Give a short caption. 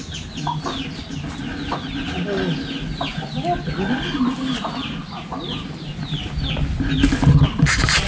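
Chickens calling.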